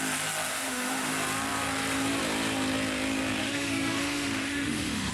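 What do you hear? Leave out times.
Lifted mud-racing truck's engine rumbling, with its revs rising and falling several times.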